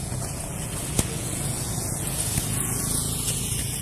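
A volleyball being kicked during a kick-volleyball rally: a couple of short, sharp knocks, the clearer one about a second in. Underneath is a steady hiss.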